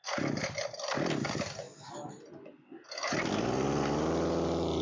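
Small 25cc two-stroke Robin brush-cutter engine being pull-started: about three seconds of cord pulls and sputtering, then it catches a little past halfway and runs at a steady idle.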